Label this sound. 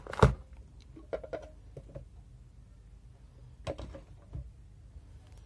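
food chopper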